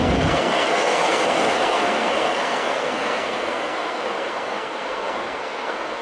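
E7 series Shinkansen train departing: the low rumble of its last cars passing stops abruptly about half a second in, leaving a rushing noise that fades steadily as the train pulls away.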